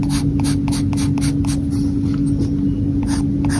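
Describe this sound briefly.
Pencil scratching across drawing paper in quick, closely repeated shading strokes, over a steady low hum.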